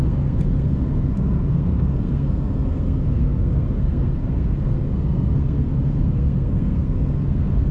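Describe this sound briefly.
Airbus A330-300 airliner heard from inside the cabin on final approach: steady jet engine and airflow noise with a continuous low drone.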